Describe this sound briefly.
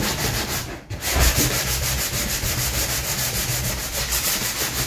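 Hand sanding a repaired plastic motorcycle fairing with sandpaper on a flexible sanding block: steady, quick back-and-forth rubbing strokes.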